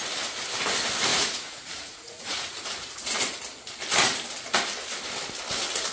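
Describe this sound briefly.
Plastic courier packaging being cut open and a dress pulled out of its plastic bag: irregular crinkling and rustling of plastic.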